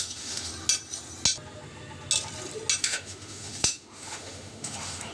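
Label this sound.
stirring spoon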